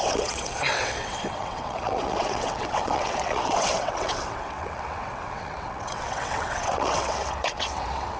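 Shallow seawater sloshing and trickling around the angler, with two sharp clicks, one about half a second in and a louder one near the end.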